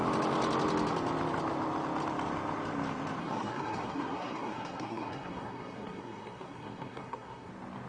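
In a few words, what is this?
motorcycle engine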